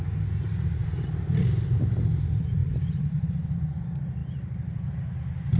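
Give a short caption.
Car engine running with a steady low rumble.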